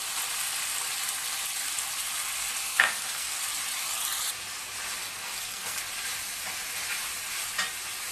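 Beef liver strips sizzling in hot oil in a frying pan, with chopped garlic and sliced green pepper just added. A single sharp click about two and a half seconds in, the sizzle easing a little about halfway, and faint ticks of a wooden spoon stirring near the end.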